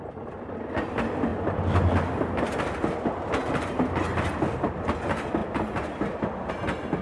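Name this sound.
clatter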